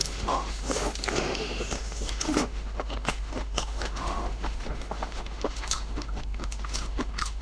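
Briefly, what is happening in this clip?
A person biting and chewing raw marinated Mozambique tiger prawns.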